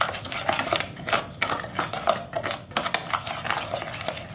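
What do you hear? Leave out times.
Silicone spatula stirring and scraping a thick mix of agar powder, sugar and egg around a stainless steel saucepan.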